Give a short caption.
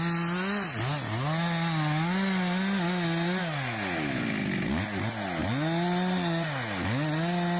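Stihl MS 361 two-stroke chainsaw revved in short bursts, dropping back between them.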